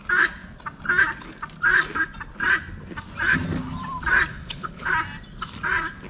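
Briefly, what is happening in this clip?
Guinea fowl calling.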